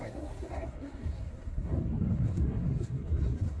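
Wind buffeting the microphone, a low rumble that starts about halfway through, after a brief faint voice.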